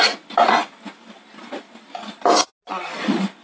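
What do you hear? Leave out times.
A utensil scraping the cooked onion-tomato mixture out of a pan into a stainless-steel mixer-grinder jar. It makes several sharp metal clinks against the pan and jar.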